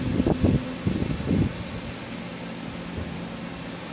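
Youji YV 1600 vertical turret lathe running with a steady machine hum, with a few loud mechanical clunks and rumbles in the first two seconds as the ram with its live milling head moves.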